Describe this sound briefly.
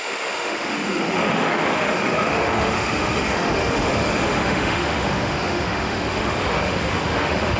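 Jet engine noise of a landing Boeing 787 airliner passing low overhead.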